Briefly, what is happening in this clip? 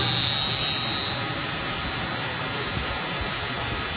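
Permanent-makeup tattoo pen running with a steady high-pitched electric whine as it works an eyebrow tattoo.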